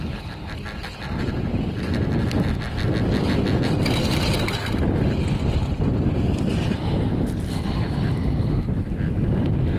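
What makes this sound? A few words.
wind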